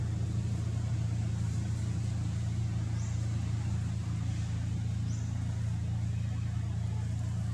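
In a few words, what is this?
motor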